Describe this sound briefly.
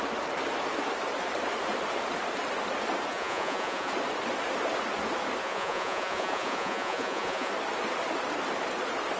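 A river rushing steadily: a dense, even wash of flowing water with no breaks.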